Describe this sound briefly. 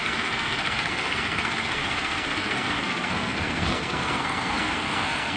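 Peterbilt 520 McNeilus rear-loader garbage truck running, its engine and packer hydraulics working steadily.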